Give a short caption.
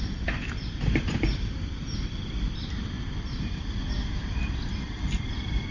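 Dawn ambience of scattered bird calls and whistles over a steady high insect drone.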